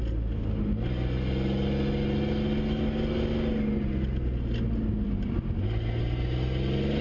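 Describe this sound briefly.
GMC Syclone's turbocharged V6, heard from inside the cab on an autocross run.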